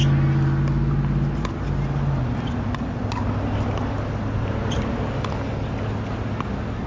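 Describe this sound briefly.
Pickleball paddles hitting a plastic ball in a long rally.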